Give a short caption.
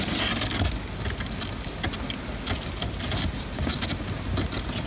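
Braided Venetian blind cord sliding and rubbing against fingers as it is wound round them, a faint rustling with scattered small clicks.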